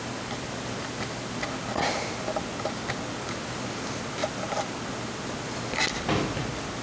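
A few soft taps and rustles right at the microphone over a steady hiss, with a sharp tap about five and a half seconds in as a kitten moves against the camera.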